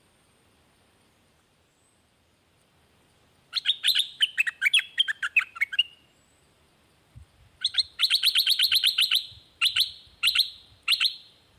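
Caged stripe-throated bulbul singing. About three and a half seconds in it gives a quick warbling phrase of varied notes. After a short pause it gives a fast run of repeated sharp notes, then three separate notes.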